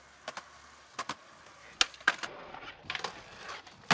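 Skateboard rolling on concrete, with several sharp clacks of the board, the loudest about two seconds in. Near the end comes a loud scrape as the board grinds onto a concrete ledge.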